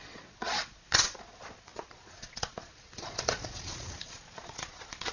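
A box of trading cards being opened by hand: quiet tearing and crinkling of cardboard and packaging, with two louder rips about half a second in, then lighter rustling and clicks as the box is handled.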